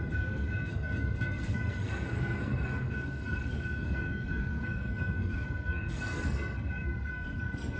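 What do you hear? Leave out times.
Double-stack intermodal freight train rolling past a road crossing: a steady low rumble of steel wheels on rail.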